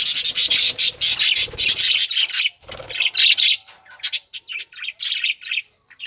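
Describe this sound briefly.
A flock of budgerigars chattering.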